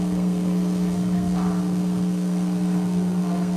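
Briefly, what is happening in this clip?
Steady electrical mains hum in the sound system, with a strong low tone and a fainter buzz of higher tones above it. Only faint, indistinct room sounds lie underneath.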